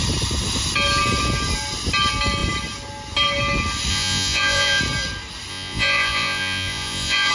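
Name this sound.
steam locomotive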